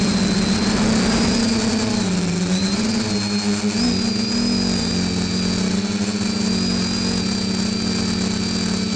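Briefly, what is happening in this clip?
FPV quadcopter's electric motors and propellers buzzing steadily in flight, picked up by its onboard camera.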